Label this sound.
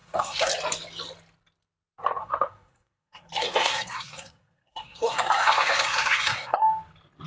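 water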